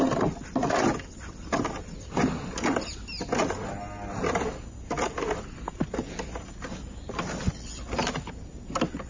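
Irregular scrapes and swishes of a broom sweeping dung and straw on a packed-earth cowshed floor, with shuffling sandalled steps. A cow lows once, briefly, about three and a half seconds in. A steady high insect drone runs underneath.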